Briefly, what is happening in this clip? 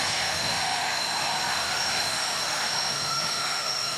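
A real BNSF coal train passing, led by GE ES44C4 and EMD SD70ACe diesel-electric locomotives. There is a steady diesel engine drone with thin high whines over the steady noise of the train.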